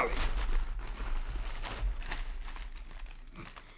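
Paper wrapping and tissue paper rustling and crinkling as a paper-wrapped item is pulled out of a packed box. The rustle is continuous and fades toward the end.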